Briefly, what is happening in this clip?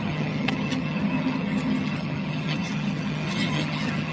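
Newborn kittens mewing while they nurse.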